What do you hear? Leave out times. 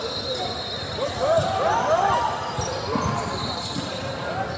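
Basketball game on a hardwood gym court: the ball bouncing, sneakers giving short high squeaks, and players and spectators calling out, all echoing in a large hall.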